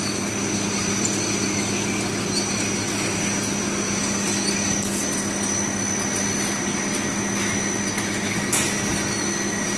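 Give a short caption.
Automatic chapati and flatbread making machine running.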